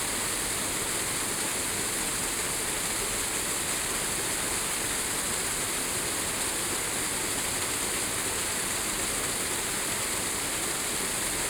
France, Auvergne, WWTP, waterfall, night, insects, binaural
Avermes, France